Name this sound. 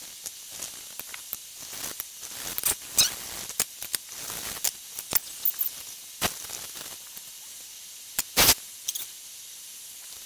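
paintbrush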